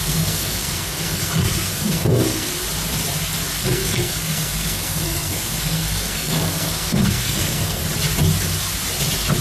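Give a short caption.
Knife and hand handling juvenile rock bream on a cutting board while they are scaled and cleaned: short knocks and taps at irregular intervals over a steady hiss and a low hum.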